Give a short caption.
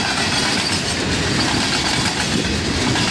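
Freight train cars (tank cars, covered hoppers, boxcars and flatcars) rolling past close by: a steady loud rumble and rattle, with repeated clacks as the wheels pass over rail joints.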